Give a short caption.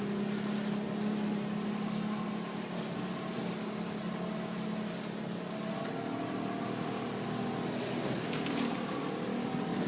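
Outboard motor of a 5.3 m aluminium half-cabin boat running under way through choppy sea, heard from inside the cabin.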